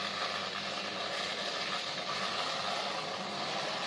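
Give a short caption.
Steady, loud buzzing hiss of an electrical short circuit arcing on an electric suburban train at the platform.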